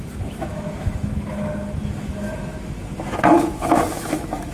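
Hard parts of a boxed device with metal brackets knocking and clattering as it is handled: a few sharp clacks about three and a half to four seconds in, and another near the end.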